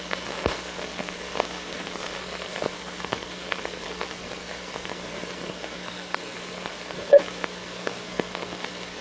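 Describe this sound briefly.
Surface noise of an old 16 mm optical film soundtrack running through the leader: faint crackle and hiss over a low steady hum, with a few sharp pops.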